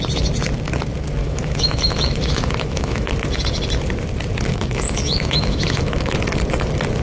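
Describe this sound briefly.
Rain falling in scattered drops, heard as irregular pattering and dripping.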